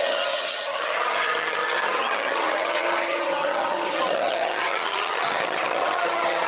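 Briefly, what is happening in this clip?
MotoGP racing motorcycle engines at high revs on a circuit, the engine note rising and falling as the bikes accelerate, change gear and brake through the corners, with more than one engine note overlapping at times.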